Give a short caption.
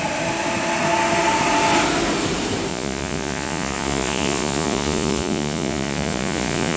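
CFL class 2200 double-deck electric multiple unit approaching.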